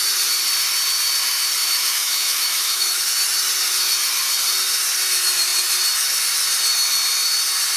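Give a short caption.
18-volt cordless drill spinning a foam polishing pad against a glass-ceramic cooktop.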